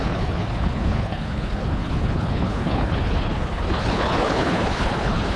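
Small ocean waves breaking and washing up the sand, with wind buffeting the microphone. A wave breaks louder about four seconds in.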